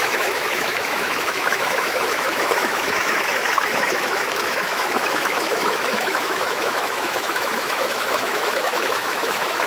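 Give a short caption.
Shallow river water flowing and babbling over stones and a line of boulders, a steady, even rush of water.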